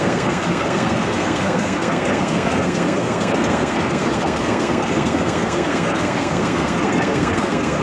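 High-speed rapier loom with a Jacquard head running, a loud, steady, fast mechanical clatter.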